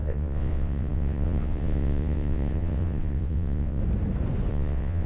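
Strong wind buffeting the microphone on a small boat, a loud, steady low rumble that drowns out other sound.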